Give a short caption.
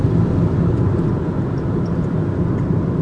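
Nissan NV200 van heard from inside the cabin while driving: a steady engine and road rumble.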